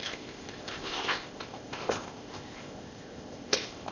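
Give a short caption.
Hands opening a small cardboard sunglasses box and drawing out a soft pouch: rustling and light scraping.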